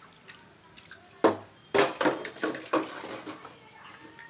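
A plastic flower pot and a glass jar being knocked over and clattering on a stone floor: a sharp knock about one and a half seconds in, then a quick run of clattering knocks over the next second or so.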